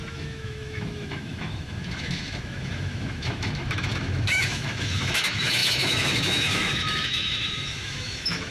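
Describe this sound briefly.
Big Thunder Mountain Railroad mine train rolling along its track.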